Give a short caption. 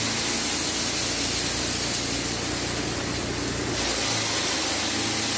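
Plastic-flake dryer and its blower running steadily: a loud even rush of air through the ducting and cyclone over a steady motor hum.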